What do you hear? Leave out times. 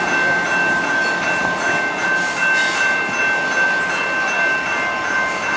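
A loaded hopper freight train's rear end going by.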